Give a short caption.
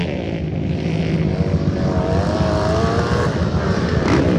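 Several small racing engines running at once, their pitch rising and falling over and over as they accelerate and back off.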